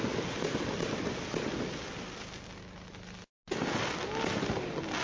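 Fireworks display: dense crackling and popping of bursting shells, one after another, easing off a little before the sound cuts out for a moment about three seconds in, then returning loud.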